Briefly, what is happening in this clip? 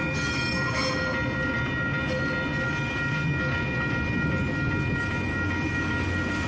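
Metra commuter train of bilevel cars and a diesel locomotive passing close by a grade crossing.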